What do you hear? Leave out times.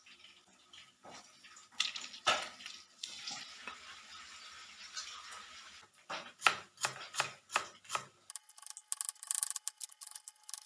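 Water splashing and trickling.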